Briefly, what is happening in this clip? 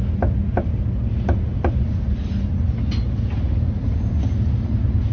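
Steel cleaver chopping cooked meat on a thick round wooden chopping block.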